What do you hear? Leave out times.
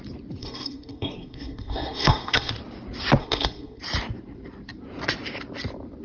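Pokémon trading cards being flipped through one at a time: irregular crisp snaps of card against card.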